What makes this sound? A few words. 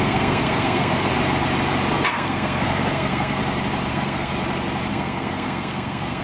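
air compressor engine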